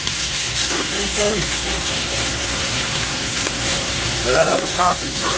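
Steady sizzle of food frying on a kitchen grill, with faint murmured voices.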